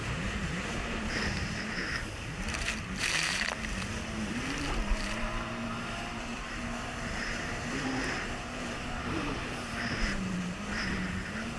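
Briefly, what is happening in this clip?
Jet ski engine running across choppy water, its pitch rising and falling with the throttle, with water spray and wind on the microphone.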